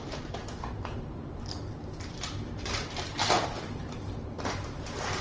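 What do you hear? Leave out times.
Trading-card foil packs being torn open and the cards handled: irregular crinkling and rustling of wrappers and card stock.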